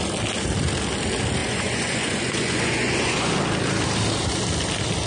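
BMX bike being ridden: steady rolling and rattling noise with wind on the microphone, swelling a little about two and a half seconds in.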